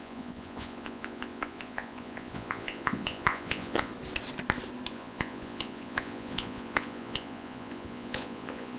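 Scattered light clicks and clacks of a small hand clamp and tools being picked up and handled, about a dozen sharp ticks in the first two-thirds and fewer toward the end, over a steady low hum.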